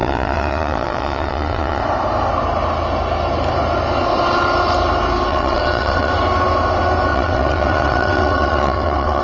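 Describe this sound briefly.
A lashup of BNSF diesel-electric locomotives working upgrade with a steady heavy rumble.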